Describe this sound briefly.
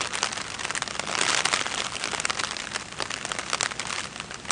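Steady rain falling: a dense hiss full of many sharp clicks of drops.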